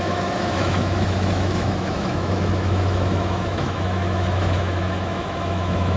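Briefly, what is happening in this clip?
Kubota DC60 combine harvester running as it cuts lodged, flattened rice, its diesel engine and threshing machinery growing louder as it comes closer.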